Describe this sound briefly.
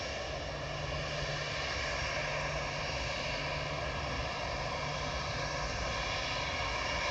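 Twin jet engines of an easyJet Airbus A320-family airliner running on the runway: a steady whine over a rumble.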